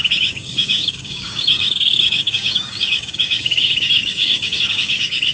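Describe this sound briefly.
Bird-call lure recording (MP3) played from a small speaker to attract birds.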